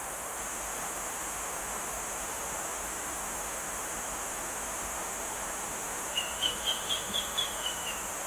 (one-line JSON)
{"title": "Кызылский, Республика Тыва, Россия - Eerbek valley.", "date": "2012-08-01 11:20:00", "description": "River, cicadas, birds.\nTech.: Senn. MKH-416, Marantz PMD-661.", "latitude": "51.77", "longitude": "94.15", "altitude": "810", "timezone": "Asia/Krasnoyarsk"}